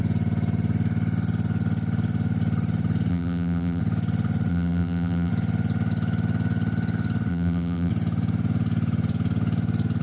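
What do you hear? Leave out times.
Engine of a motorized outrigger boat (pump boat) running steadily under way, with wash and wind noise over it.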